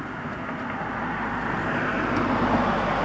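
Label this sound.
vehicle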